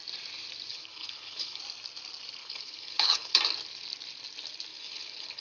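Broccoli, carrots and tomatoes cooking in a metal pan with a steady hiss. A metal spoon stirs and scrapes against the pan twice, a little over two and a half seconds in.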